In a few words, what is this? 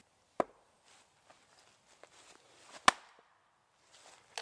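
hatchet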